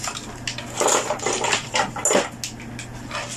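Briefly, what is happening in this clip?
Hard plastic toy doctor-set pieces handled by hands: irregular clicks, taps and short rattles, including the hinged jaws of a pink plastic toy teeth model opening, over a faint steady hum.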